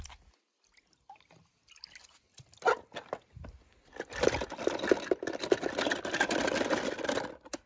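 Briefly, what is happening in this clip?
Water splashing and dripping as wet plastic toy cars are handled in a tub of water, with scattered clicks and knocks of the toys.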